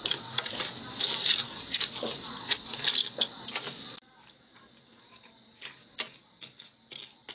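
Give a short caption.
Wooden spatula stirring and scraping raw rice grains as they dry-toast in a pan for khao khua, a dense patter of small clicks and scrapes.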